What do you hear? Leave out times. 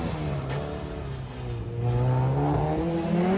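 Rally car engines being driven hard past the spectator, running loudly, with the pitch rising and falling again and again through gear changes. Several cars pass one after another, with short lulls between them.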